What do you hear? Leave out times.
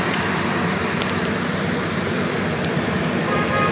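Slow, congested city traffic: a steady low engine rumble of idling and crawling vehicles.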